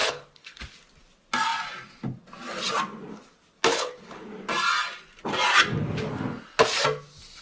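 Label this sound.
taping knife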